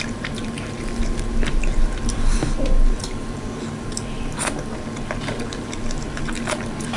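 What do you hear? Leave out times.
Close-miked chewing and wet mouth noises of someone eating with their hands, a run of small clicks and smacks.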